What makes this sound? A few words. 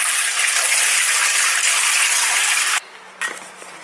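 dishes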